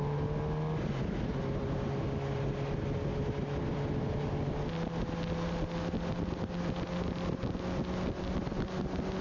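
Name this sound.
motorcycle engine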